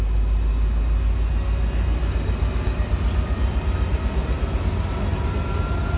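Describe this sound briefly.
Coaster commuter train's diesel locomotive pulling out and passing: a heavy low engine rumble with a slowly rising whine as the train gathers speed, and steel wheels on the rails.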